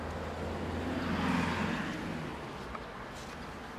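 A motor vehicle passing by: a low engine hum with a rush of noise that swells to a peak about one and a half seconds in, then fades away.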